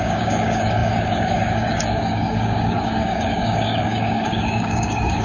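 A steady low motor hum, like an engine idling, with a few faint ticks near the end.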